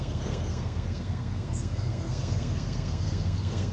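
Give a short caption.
Ultramarine grosbeak singing several short, quick warbled phrases, faint over a louder steady low rumble.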